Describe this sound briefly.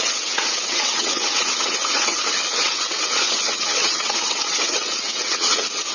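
Chopped onions and mint leaves sizzling in hot oil in an aluminium pot, stirred with a steel ladle that scrapes and clinks against the pot now and then.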